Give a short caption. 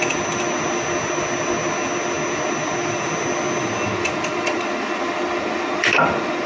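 Steady hum and high whine from a Monarch NICE3000 elevator controller cabinet.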